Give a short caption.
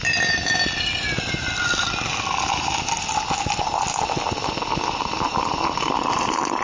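Hot tea poured from a camping kettle into a tall mug.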